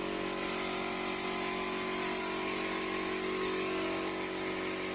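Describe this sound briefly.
Two portable 2 HP piston air compressors, an Ingco and an AG, running together with a steady motor and pump hum.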